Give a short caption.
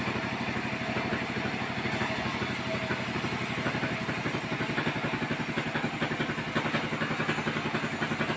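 Vertical band sawmill running steadily as its blade rips lengthwise through a log, the machine's drive hum under the constant rasp of the blade in the wood.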